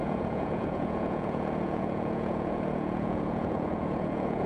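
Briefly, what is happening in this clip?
Go-kart engine running continuously at speed, heard onboard from close to the driver.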